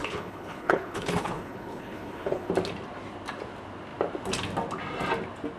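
Raw potato chunks pushed by hand off a cutting board, dropping into a pot of water in an irregular run of small plops and splashes.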